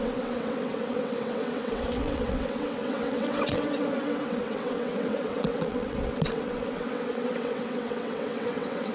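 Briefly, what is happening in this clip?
Honeybees buzzing steadily in a swarm around their comb nest in the ground, a low even hum.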